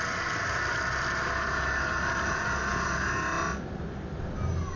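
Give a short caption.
Dry turning of a cast iron brake rotor with a ceramic insert on a CNC mill-turn lathe: a steady, high-pitched cutting whine over noise, with no coolant running.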